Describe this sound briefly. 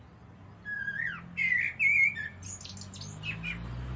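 European robin singing.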